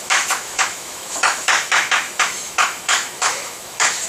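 Chalk tapping and scratching on a blackboard as words are written: an irregular run of about a dozen short, sharp strokes and taps.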